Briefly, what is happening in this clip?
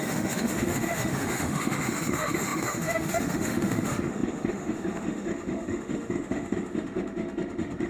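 Liebherr LRH 100 pile-driving rig working, its machinery running steadily and loudly.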